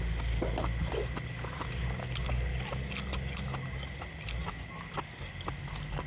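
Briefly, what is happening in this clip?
A person eating close to the microphone: chewing with wet lip smacks and scattered sharp clicks. A low steady hum and a faint, steady high tone run underneath.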